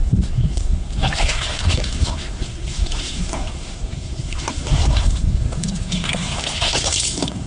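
Water trickling and dripping off a wet cast net as it is hauled up out of the water by hand, with louder splashy pours about one and a half seconds in and again near the end.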